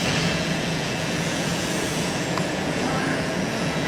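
Airport terminal background noise: a steady low hum and rumble with no distinct events.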